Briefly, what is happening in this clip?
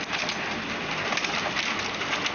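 Small hailstones striking a Japanese clay tile (kawara) roof in a dense, unbroken stream of sharp clicks that ring out on the tiles.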